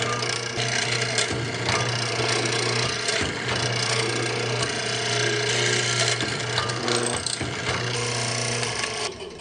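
Hollow chisel mortiser cutting a square mortise in wood: the motor hums steadily while the turning auger and square chisel chew through the workpiece with a rough, rasping sound. The cutting stops about eight and a half seconds in, leaving a few faint knocks.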